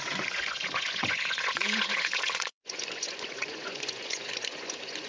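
Khuushuur, Mongolian meat pastries, sizzling and crackling in hot oil in a metal pot, with many small pops. The sound cuts out for an instant a little before halfway.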